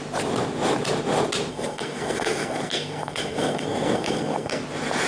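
Hands kneading a lump of throwing clay on a wooden board and rounding it into a cone: quiet, irregular soft pats and rubbing, about two or three a second.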